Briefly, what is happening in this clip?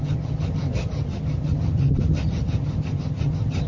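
Kundalini yoga breath of fire: rapid, evenly spaced, forceful exhales through the nose with passive inhales, over a steady low background hum.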